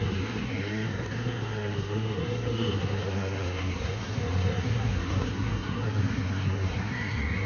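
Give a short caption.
Several motorcycles ridden slowly in a line through tight turns, their engines running at low revs, with the pitch rising and falling as the riders work the throttle.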